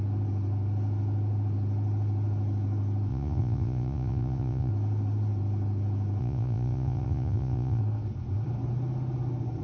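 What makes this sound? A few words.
car engine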